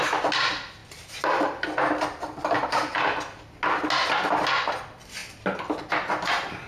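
Thin plywood divider strips clattering and scraping against each other and the wooden drawer as slotted, egg-crate-style separators are handled and slid into place, in a run of about six rattling bursts.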